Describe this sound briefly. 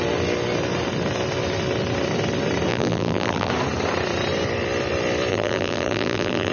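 Motorcycle engine running while riding, its note rising and falling with speed, over heavy wind rush on the microphone.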